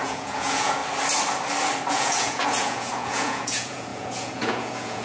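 Aluminum window screen being slid and worked by hand, scraping and rattling in its frame with a string of knocks, over a steady low hum.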